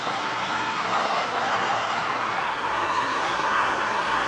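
Steady outdoor background rush with no distinct sounds standing out.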